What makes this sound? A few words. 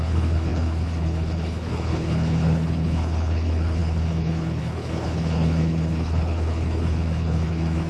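aircraft engine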